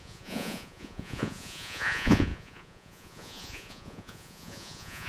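Handling noises at a wire pet cage: rustling and a few light knocks, the loudest a dull thump about two seconds in.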